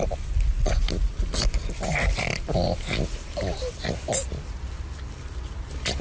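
Pug making short, irregular pig-like grunts while being rubbed on the belly in play.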